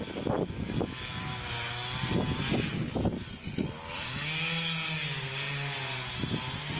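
Two-stroke chainsaw running at high revs, cutting into the base of a large tree trunk for a felling cut. The engine pitch wavers up and down as the chain bites into the wood.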